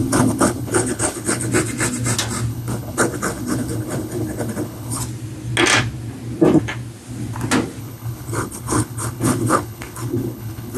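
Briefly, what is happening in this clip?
Pencil scratching and rubbing in short strokes across the rough flesh side of a leather hide as a pattern is drawn.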